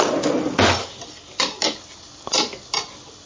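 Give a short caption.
Metal cooking utensils clinking and scraping against pots and dishes.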